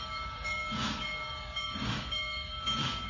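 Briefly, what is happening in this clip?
Union Pacific Big Boy No. 4014, a 4-8-8-4 articulated steam locomotive, pulling away from a stop.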